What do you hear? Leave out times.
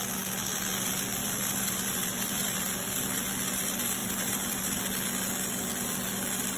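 MIG welding arc crackling steadily as a bead is laid on steel plate.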